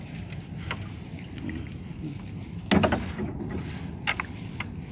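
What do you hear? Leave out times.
Gill net being hauled in by hand over the gunwale of a wooden outrigger boat: a scatter of small clicks, taps and drips from the wet net and its floats.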